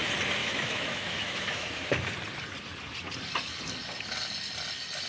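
An engine running steadily, with two sharp knocks: one about one and a half seconds in and another a second and a half later.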